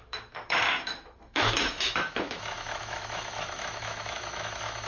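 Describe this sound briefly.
Tabletop Rube Goldberg chain reaction: a rapid, irregular series of knocks, clatters and rolling as small objects such as plastic cups, wooden blocks and a ball tip over, drop and strike the wooden table.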